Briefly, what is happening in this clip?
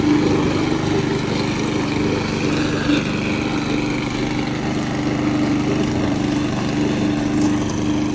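A steady engine hum with a constant pitch that wavers slightly now and then.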